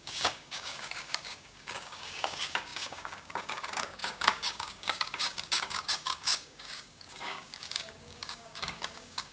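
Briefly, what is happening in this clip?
Scissors snipping through folded white chart paper along a curved outline.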